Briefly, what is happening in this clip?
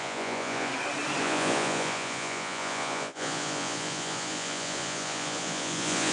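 Several quadrotors' propellers buzzing and whining in flight, the rotor pitches bending up and down as the motors speed up and slow down to steer.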